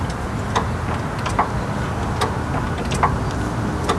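Hydraulic floor jack being pumped by its long handle to raise the car, a sharp click at each stroke, about one every 0.8 s.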